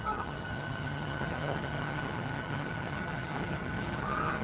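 Approaching Tobu 50000 series electric train: a steady high-pitched hum over a rumble that grows gradually louder. A crow caws once at the start, and a similar call comes near the end.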